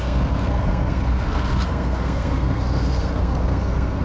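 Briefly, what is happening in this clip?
Boat engine running steadily: a low, even hum that holds throughout.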